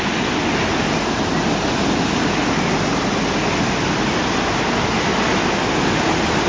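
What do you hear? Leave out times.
River in flood, running high and fast, rushing steadily.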